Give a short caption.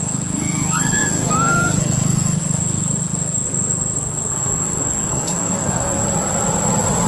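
Steady high-pitched insect drone throughout.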